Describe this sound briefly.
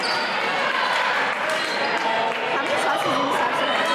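Basketball game sound in a gym: a ball bouncing on the hardwood floor, sneakers squeaking, and indistinct voices of players and spectators echoing in the large hall.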